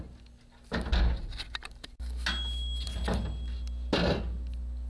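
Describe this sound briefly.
A metal baking tray scraping and clattering against an oven rack, and an oven door clunking.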